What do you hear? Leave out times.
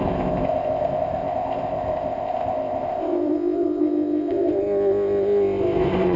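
Suzuki GSX-R750 inline-four engine at racing speed.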